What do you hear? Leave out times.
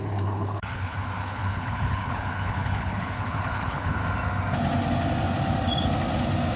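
John Deere farm tractor diesel engines running steadily while working a field, one tractor pulling a four-row corn planter.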